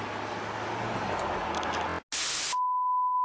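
Car cabin noise while driving, a steady road rumble with a low hum, which cuts off sharply about two seconds in. Then comes a half-second burst of TV static and a steady, high test-tone beep lasting just under a second: the sound of a 'technical difficulties' screen.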